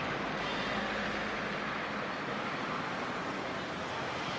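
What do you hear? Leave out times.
Busy city street traffic: cars, motorcycles, minibuses and a lorry passing, engines running steadily.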